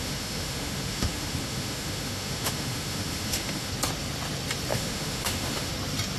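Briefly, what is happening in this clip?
A hoe chopping into soil and knocking against stones.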